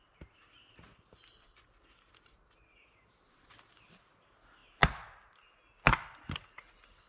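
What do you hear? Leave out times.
Axe chopping wood: sharp single knocks at irregular intervals, some in quick pairs or threes.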